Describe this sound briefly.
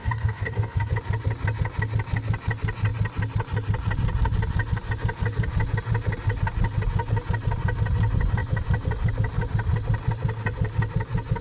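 A 3-inch scale Fowler R3 showman's live-steam engine running on the move, its exhaust beating in a quick, even rhythm.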